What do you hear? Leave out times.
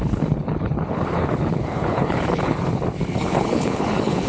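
Honda CRF300L's single-cylinder four-stroke engine running steadily under way, with wind buffeting the microphone.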